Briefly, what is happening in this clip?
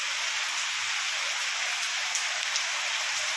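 Steady rain falling, an even hiss with a few faint ticks of drops.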